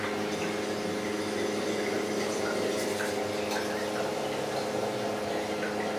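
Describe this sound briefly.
Reef aquarium equipment running: a steady multi-tone hum of water pumps, with water trickling and bubbling over it.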